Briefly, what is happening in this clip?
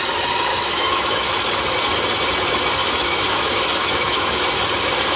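Electric stand mixer's motor running steadily at speed, its beater creaming butter and sugar in a steel bowl.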